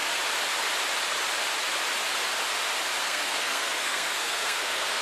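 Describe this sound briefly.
Miroku Falls, a 30 m cascade where water slides down a rock face in many thin threads, splashing and running over rock below: a steady, even rush, bright and hissy, with little deep rumble.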